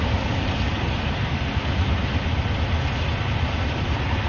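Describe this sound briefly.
Freight train's autorack cars rolling past on the rails: a loud, steady rumble of steel wheels on track, with a few faint high ringing tones.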